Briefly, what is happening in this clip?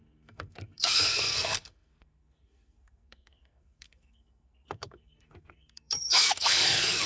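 Power drill-driver spinning out the small Torx screws that hold a truck door speaker, in about five short runs.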